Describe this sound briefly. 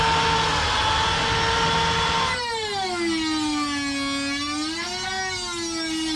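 Angle grinder running, its motor pitch sagging and recovering as it is pressed into metal.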